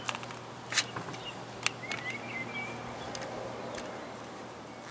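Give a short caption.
Small birds chirping and singing on and off over a faint outdoor hiss.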